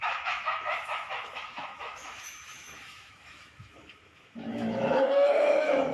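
Asian elephants calling. A rapid pulsing call fades over the first two seconds or so. Then, about four and a half seconds in, a loud, long, low call with a strong pitch begins.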